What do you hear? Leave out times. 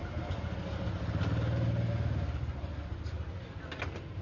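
Street traffic.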